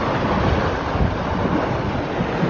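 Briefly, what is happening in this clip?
Wind buffeting the microphone and water rushing along the hull of a sailboat under sail, a steady wash.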